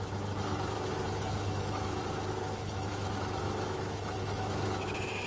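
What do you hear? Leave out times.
Metal lathe running with a steady motor and gear hum while a pointed HSS tool cuts a fine marking line into a spinning aluminium blank.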